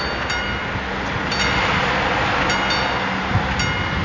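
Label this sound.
crossing bell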